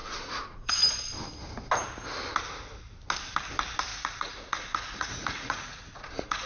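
Hard objects struck with a high ringing ping, twice, then a quick run of sharp taps at about three a second, with a few more near the end.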